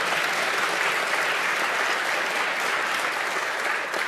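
A large seated audience applauding steadily, then dying away near the end.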